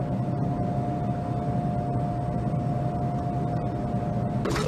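Steady hiss with a faint steady hum, like wind and noise on a camera microphone. About four and a half seconds in comes a sudden loud crash: a person's body landing hard on concrete.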